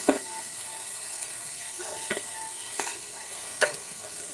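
Potato wedges sizzling in hot oil in an aluminium kadai as they are lifted out, with a metal spatula clinking sharply against the pan about four times.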